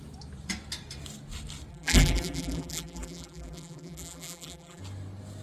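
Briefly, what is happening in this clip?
Kitchen work sounds: scattered light clicks and taps.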